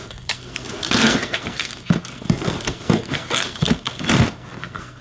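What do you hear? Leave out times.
A cardboard box and its packaging being handled and opened by hand, with irregular crackling and crinkling.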